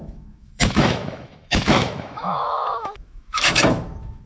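Break-action shotgun fired at thrown clay targets: sharp bangs, two about a second apart, then a close pair a couple of seconds later.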